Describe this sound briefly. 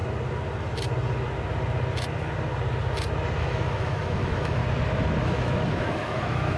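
Diesel freight locomotives approaching, their engine drone growing steadily louder.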